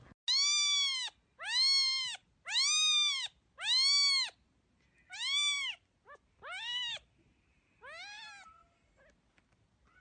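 Cat meowing: four long, loud meows about a second apart, each rising and falling in pitch, then several shorter, fainter meows.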